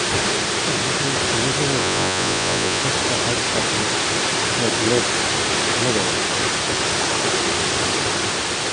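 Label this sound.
waterfall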